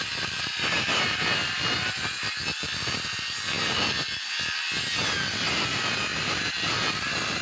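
Handheld electric circular saw running at speed and cutting through a thick bamboo pole: a steady high whine over a rough, grainy cutting noise.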